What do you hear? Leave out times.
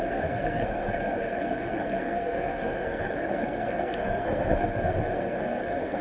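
Underwater ambience picked up by a camera mounted on a speargun: a steady, muffled hiss with a few faint clicks scattered through it.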